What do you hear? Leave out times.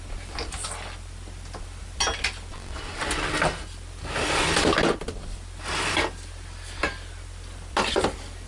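Tools and objects being picked up and set down on a wooden workbench.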